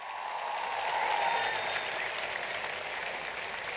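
Large audience applauding, building up over the first second and a half and then easing off slightly.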